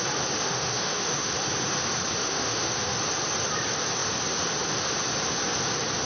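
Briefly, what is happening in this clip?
Waterfall pouring down a rock face into a pool: a loud, steady rush of falling and splashing water.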